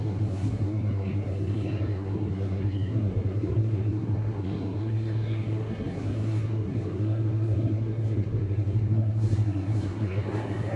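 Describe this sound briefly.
Steady low machine hum, unbroken throughout, with faint background voices and occasional light clicks.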